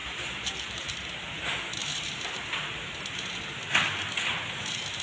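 Plastic bag of dry cat food crinkling as kibble is shaken out, pattering onto a wooden surface in a few short rustling bursts, the sharpest about two-thirds of the way in and at the end.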